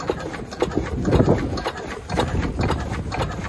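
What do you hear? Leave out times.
1947 Lister CS 6/1 single-cylinder diesel stationary engine running slowly and steadily at about 250 rpm, with an even rhythmic beat.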